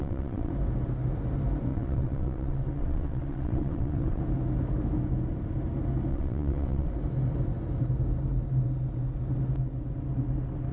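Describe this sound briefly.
Steady rush of wind on the microphone and tyre rumble on asphalt from a bicycle descending at speed, a constant low roar with no breaks.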